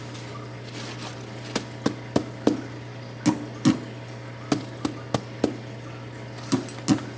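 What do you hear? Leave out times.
Fingers tapping on the ground in irregular clusters of a few quick taps each, used to call an Asian water monitor lizard to come.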